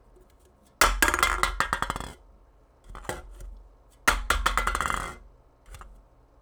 Sound effects > Objects / House appliances
OBJCont-Blue Snowball Microphone, CU Aluminum Can, Drop Nicholas Judy TDC
An aluminum can being dropped.